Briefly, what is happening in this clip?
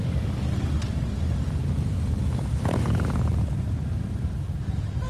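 A procession of touring motorcycles riding past one after another, their V-twin engines running in a steady low rumble.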